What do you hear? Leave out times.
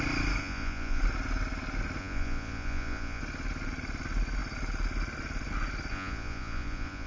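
Motorcycle engine running while riding over rough dirt ground.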